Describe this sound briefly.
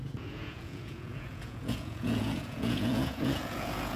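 Enduro dirt bike engines revving and easing off, the pitch rising and falling.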